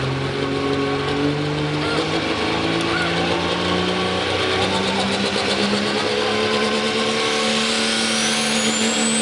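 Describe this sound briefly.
Turbocharged diesel engine of a pro stock 4x4 pulling truck under full load. The engine note climbs steadily in pitch.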